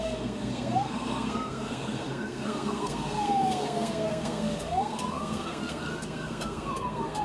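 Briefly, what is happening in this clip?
Ambulance siren on a slow wail, heard from inside the cab: each cycle rises quickly.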